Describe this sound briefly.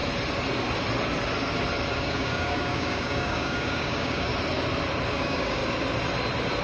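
Lathe running while machining a steel stud bar for an M45 x 3.0 mm thread: a steady mechanical noise with a faint whine that slowly rises and falls, and a few sharp clicks.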